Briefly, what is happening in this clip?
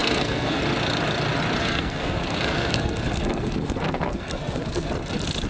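Steady blizzard wind rushing across the microphone, with a low steady hum beneath it.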